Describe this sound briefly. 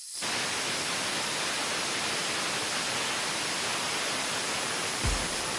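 Pressure cooker whistling.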